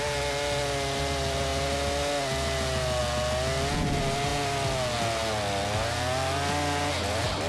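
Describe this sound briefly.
Stihl MS 881 two-stroke chainsaw running under load in a cut, its engine pitch repeatedly sagging and picking up again as the chain bites into the wood.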